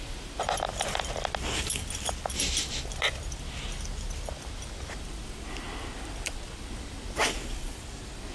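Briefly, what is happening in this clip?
A dog moving along a woodland trail covered in dry leaves and pine needles.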